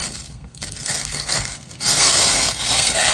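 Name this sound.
packaging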